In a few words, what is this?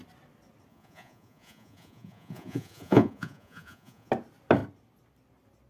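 orbital sander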